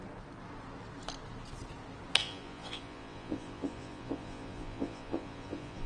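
Marker writing on a whiteboard: a run of short stroke sounds and taps as a word is written, starting a little under three and a half seconds in. A single sharp click comes about two seconds in.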